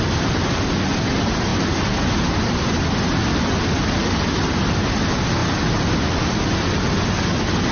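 Steady, unbroken rushing noise with no separate events, heaviest in the low end.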